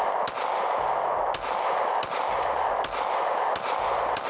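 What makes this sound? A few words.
pistol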